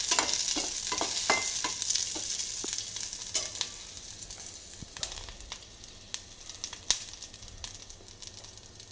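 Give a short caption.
Green chillies sizzling as they fry in oil in a metal kadai, with a steel spatula scraping and clicking against the pan as they are stirred.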